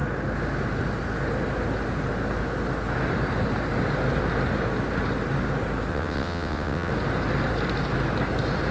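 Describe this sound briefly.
Steady low rumble inside a car's cabin: the car's engine running while strong wind of a dust storm blows against the car.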